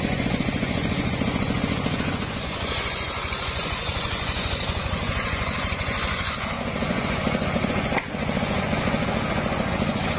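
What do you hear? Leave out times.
Homemade bench-mounted circular saw with a large blade running and cutting lengthwise through logs. A steady low machine note runs under a high whine from the blade in the wood, and the sound changes abruptly several times.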